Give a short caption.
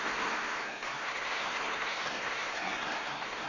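A steady, even hiss of noise, unchanging throughout.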